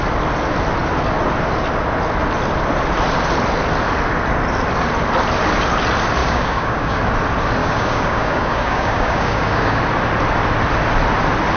Pont de Jons, under the bridge
Swirl, a duck taking off at 3.
SD-702, Me-64 ORTF.
25 December 2011, ~17:00